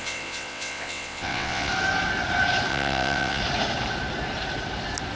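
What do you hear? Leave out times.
A rumbling noise.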